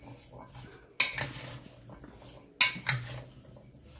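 A spoon stirring chickpeas and chopped fruit in a glass bowl: soft scraping of the mix, with sharp clinks of the spoon against the bowl, once about a second in and twice close together near three seconds.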